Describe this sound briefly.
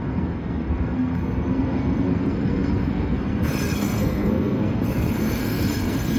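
Electric commuter train running out of a tunnel and past at close range, with a steady rumble and hum.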